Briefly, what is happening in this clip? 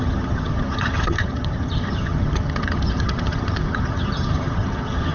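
Outdoor ambience at a backyard bird feeder: faint, short bird chirps and scattered light ticks over a steady low hum.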